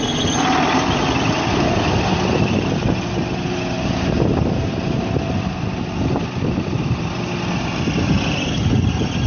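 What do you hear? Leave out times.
The 2006 Zetor 10641 tractor's 4.2 L four-cylinder turbo diesel engine running as the tractor drives about, with a high whine that climbs and falls several times as the revs change.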